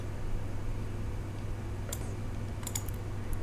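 A handful of sharp computer mouse clicks, spaced irregularly and bunched near the end, over a steady low electrical hum.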